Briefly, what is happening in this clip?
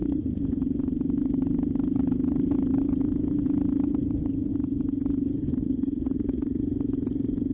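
Trail motorcycle engine running steadily while riding along a rough dirt track, its note wavering only slightly.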